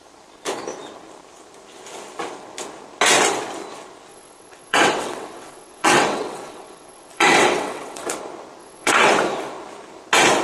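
Repeated blows of a tool striking wood, about one a second. Each hit is sharp with a short ring-out; the first few are light, then they grow heavier.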